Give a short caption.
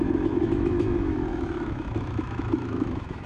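Honda CR250R single-cylinder two-stroke dirt bike engine on a trail, revving up and falling back over and over as the throttle is opened and closed, easing off briefly a few times.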